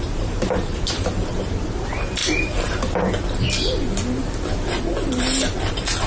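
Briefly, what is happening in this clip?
Eating by hand from a steel plate: many short, sharp clicks of chewing and lip smacking, and fingers mixing rice on the plate, with short low hums here and there.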